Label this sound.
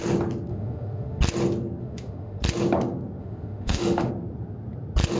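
airsoft pistol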